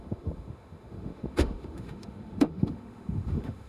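A car's trunk being shut, heard as two sharp knocks about a second apart, the second a little after the middle. Underneath, the 2004 Mazda3's 1.6-litre four-cylinder engine idles steadily.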